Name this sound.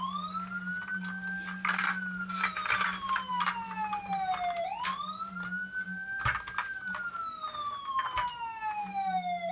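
siren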